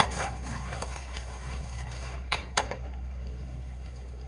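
Metal spoon stirring thick mashed beans in a stainless steel pot, clinking against the pot a few times just after the start and twice more about two and a half seconds in. A steady low hum runs underneath.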